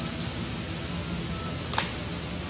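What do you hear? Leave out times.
Insects droning steadily in a high, even pitch.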